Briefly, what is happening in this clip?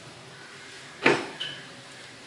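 Kitchen clatter of cookware.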